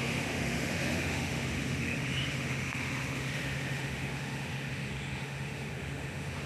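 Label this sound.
motor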